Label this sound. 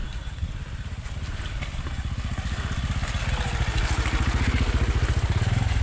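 dirt bike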